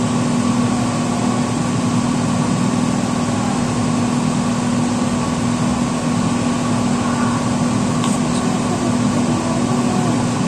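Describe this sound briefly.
Steady machine hum with one constant low tone, unchanging throughout.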